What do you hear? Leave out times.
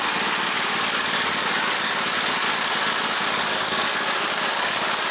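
Husqvarna YTH2448 riding mower's engine running steadily at a low speed.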